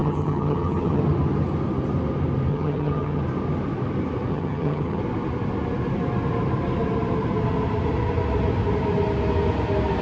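Naples Metro Line 1 train arriving through the tunnel into an underground station: a steady rumble of wheels and motors that grows louder near the end, with a faint whine that slowly falls in pitch.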